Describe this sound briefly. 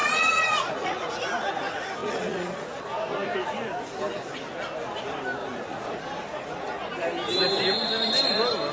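Spectators chattering and calling out at a football match.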